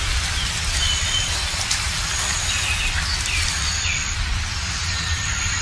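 Subtropical forest ambience: a steady high hiss with a thin, high tone that comes and goes, and a few short falling bird chirps between about a half and three seconds in, over a low rumble.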